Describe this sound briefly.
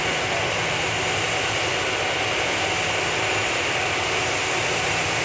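Steady hiss with a faint whine from ground machinery on an airport apron around a parked Airbus A340.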